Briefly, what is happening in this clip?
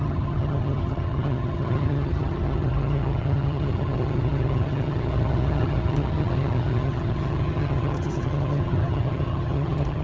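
Diesel railcar of the Kanto Railway Joso Line, heard from inside the cabin as it pulls away from the station and accelerates: a steady engine and transmission drone with whines that rise slowly in pitch over the rumble of the wheels.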